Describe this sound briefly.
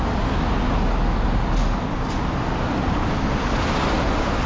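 Road traffic on a city street: cars passing one after another, each swelling and fading away.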